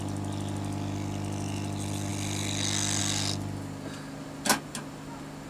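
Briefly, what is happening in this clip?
Hot-air rework station blowing on a circuit board to desolder a chip.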